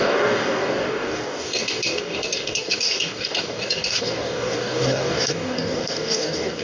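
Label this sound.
hammer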